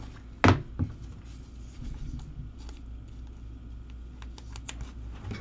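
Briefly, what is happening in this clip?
Hands handling trading cards and crinkly foil pack wrappers, with soft rustling and occasional sharp clicks and taps.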